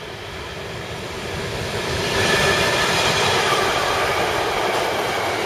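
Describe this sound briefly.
Container freight train passing at speed: the rumble of wheels on rail builds as it approaches.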